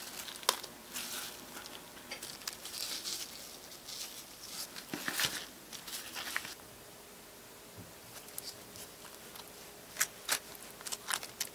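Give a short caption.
Crisp, flaky paratha crackling and crunching as it is cut and pulled apart.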